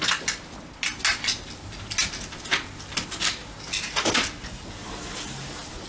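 Keys jingling and a door being handled: a string of small clicks and rattles, with one louder knock about four seconds in.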